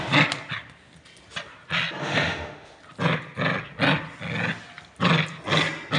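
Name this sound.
puppy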